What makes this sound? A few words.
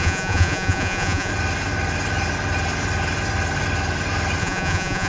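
air compressor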